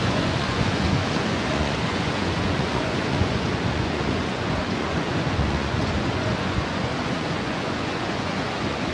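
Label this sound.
floodwater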